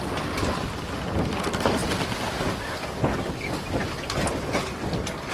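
Wind rumbling on the microphone, with scattered crackles and knocks.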